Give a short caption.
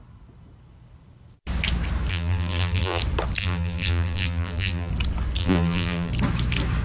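A piglet chewing and smacking wet mashed food close up.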